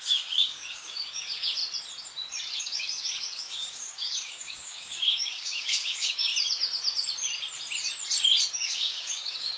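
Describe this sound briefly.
Small songbirds chirping and twittering.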